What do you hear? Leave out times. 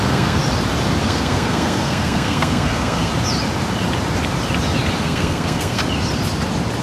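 Birds chirping in short, scattered calls over a steady low background noise.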